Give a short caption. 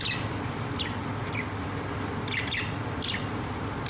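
Pet budgerigars chirping.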